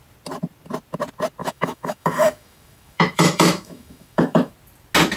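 Hand file rasping across the end of a wire rivet poking through a brass plate, squaring it off: a quick run of short strokes, about five or six a second. Over the last couple of seconds come a few louder metal knocks and clinks as the file and plate are handled.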